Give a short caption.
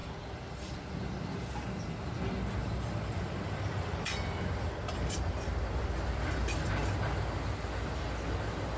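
Low rumble of heavy vehicles, swelling and fading, with a few light metallic clinks of cookware being handled.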